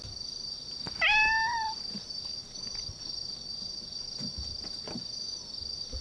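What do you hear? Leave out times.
Domestic cats playing on a carpeted floor: soft scuffles and knocks.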